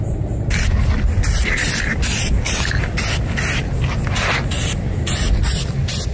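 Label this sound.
spray paint can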